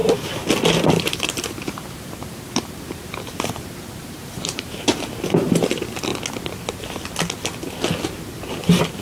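Hands rummaging through a pile of small novelty erasers: irregular light clicks and knocks with bits of rustling, two sharper knocks standing out about half a second in and near the middle.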